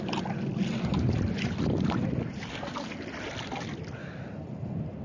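Wind buffeting a phone microphone: a fluttering low rumble with scattered clicks and a swell about one and a half seconds in.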